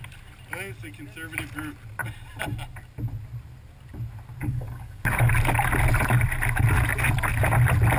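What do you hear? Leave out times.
Water splashing and sloshing against a kayak hull as it is paddled along, picked up muffled by a GoPro in its waterproof housing.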